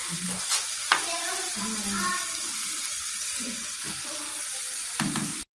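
Chopped green beans with tomato and onion sizzling in hot oil in a frying pan, stirred with a spoon, with a couple of sharp clicks of the spoon on the pan about a second in. The sound cuts off suddenly near the end.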